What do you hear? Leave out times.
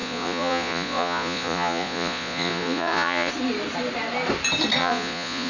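Food frying in a pan, a steady sizzle under murmured conversation, with a few sharp clinks of dishes.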